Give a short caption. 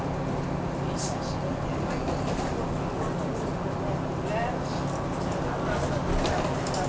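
Single-decker bus heard from inside the cabin while driving: a steady engine drone with road noise, and occasional short rattles and knocks from the bus body.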